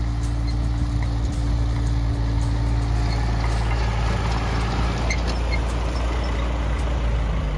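John Deere 750 compact tractor's three-cylinder diesel engine running steadily under load, with its rotary cutter mower hitched behind.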